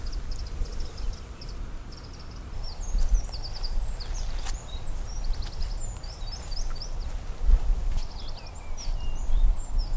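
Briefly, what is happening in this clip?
Wind buffeting the microphone in an uneven low rumble, with small birds singing over it in quick high chirps and trills.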